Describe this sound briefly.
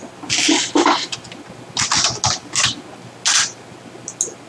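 Computer mouse clicking now and then, sharp and light.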